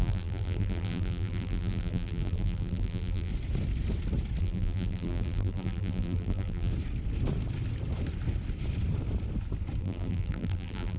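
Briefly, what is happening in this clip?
Mountain bike rolling over a grassy dirt track, filmed by a handlebar-mounted action camera: steady wind rumble on the microphone with a dense crackle of tyre and rattle noise over it.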